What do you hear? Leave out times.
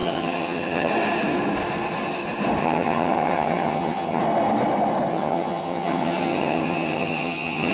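Odakyu electric commuter train coming round a curve and running close past, growing louder.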